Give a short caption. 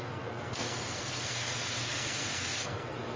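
Hissing jet of liquid spraying from a nozzle into a tank.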